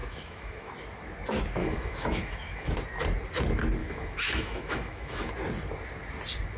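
Scattered clicks and knocks of hand work on a motorcycle's front end as a fork leg is fitted and lined up in the triple clamps. The sharpest knock comes about one and a half seconds in, followed by a quick cluster a couple of seconds later and a few lighter taps after that.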